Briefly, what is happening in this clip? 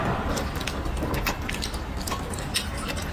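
Close-up chewing of a soft, sticky piece of braised meat.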